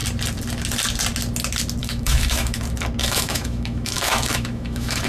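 Clear plastic wrapper crinkling in irregular bursts as nitrile-gloved hands open it and slide a trading card out, loudest near the end.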